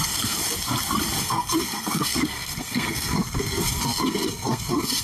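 Male lion growling in short, repeated rumbles over meat, about two or three a second: guarding the food from a lioness.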